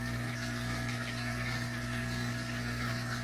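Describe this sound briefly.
Steady electrical hum, several held tones at once over a faint even hiss.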